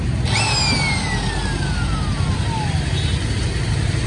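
Steady low rumble of vehicle traffic. About half a second in, a high whine starts abruptly and glides steadily down in pitch, dying away about three seconds in.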